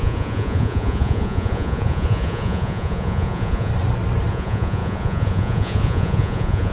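Steady low hum inside a Metro-North M3A electric railcar standing at a station, from the car's onboard electrical equipment and ventilation, with no rising motor whine.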